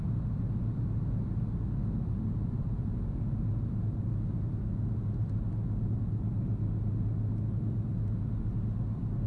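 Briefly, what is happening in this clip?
Steady low cabin rumble of tyre and road noise with wind, from a BMW 530e xDrive plug-in hybrid sedan cruising at motorway speed, about 120–130 km/h.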